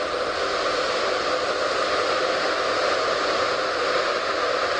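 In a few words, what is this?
train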